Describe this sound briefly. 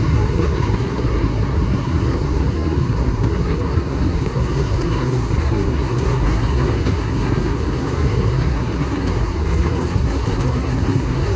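CLAAS Mega 204 combine harvester running steadily while cutting and threshing dry flint corn, its diesel engine and corn header giving a loud, even drone.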